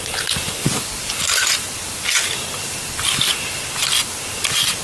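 A grooming brush drawn through a cat's fur in short strokes, a faint scratchy rasp about once a second.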